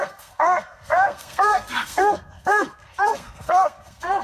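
Treeing Walker coonhound barking at a caged live raccoon: a steady run of short, arching barks, about two a second.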